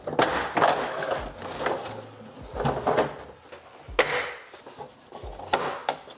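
Hard plastic truck grille and grille surround knocking, scraping and clicking against each other as they are handled, turned over and pressed together to seat the grille.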